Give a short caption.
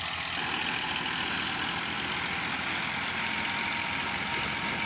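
Massey Ferguson 240 tractor's three-cylinder diesel engine running steadily under load, powering a belt-driven thresher as it is fed straw, with the thresher's whir and rattle over the engine.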